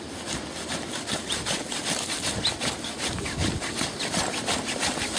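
A long-handled hand tool scraping and knocking as it breaks up and digs soil out of a narrow fence-post hole, in irregular short strokes.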